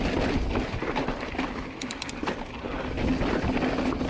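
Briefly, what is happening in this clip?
Chromag Taival hardtail mountain bike riding fast down dry dirt singletrack. Wind rushes over the camera's microphone, with tyre noise and chain and frame rattle over the bumps.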